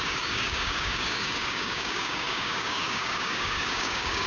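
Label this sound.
insect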